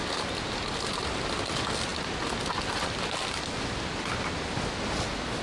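Light crackling and scattered clicks of a pack of mosquito coils being handled, over a steady background hiss.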